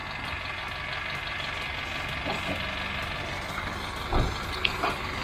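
A tow vehicle's engine running low and steady while it backs the boat trailer down the ramp, with a single thump about four and a half seconds in.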